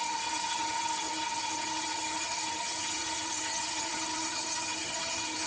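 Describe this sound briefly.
Industrial horizontal band sawmill running, a steady high whine with a hiss above it that does not change.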